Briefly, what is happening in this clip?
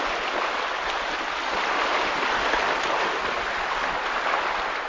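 Water rushing and splashing along the hull of a sailing yacht under way, in surges that swell and ease.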